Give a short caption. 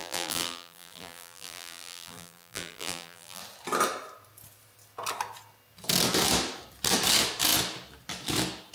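Corrugated vacuum hose being handled and pushed onto a CNC router's dust boot: irregular scrapes, rustles and knocks.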